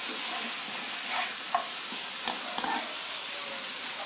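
Chicken pieces sizzling in a non-stick wok with a steady hiss, still frying in the pan's heat just after the flame is switched off. A stainless steel spatula stirs them, scraping and tapping against the pan a few times.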